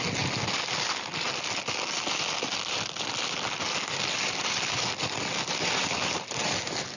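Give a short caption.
Packaging being unpacked by hand: irregular tearing and crackling.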